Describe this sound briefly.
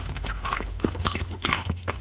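Close-up crunchy chewing and biting: a dense, irregular run of sharp crunches and clicks with no break, over a faint steady low hum.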